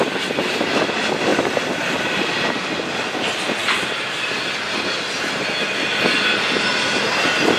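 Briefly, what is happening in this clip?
Double-stack intermodal freight train rolling past at speed, the wheels of its container well cars rumbling and clattering over the rails, with a few sharp clanks along the way.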